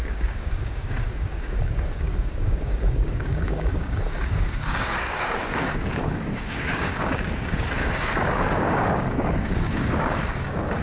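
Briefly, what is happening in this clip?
Wind buffeting the microphone as a steady low rumble.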